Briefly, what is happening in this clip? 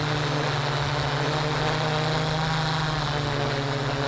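A drone's electric motors and propellers whirring steadily, heard close from its onboard camera. The pitch of the whine rises and falls several times as it manoeuvres.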